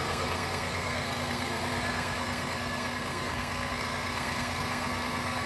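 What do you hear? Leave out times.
Scania R 450's 13-litre DC13 inline-six diesel idling steadily, heard close in the open engine bay under the tilted cab.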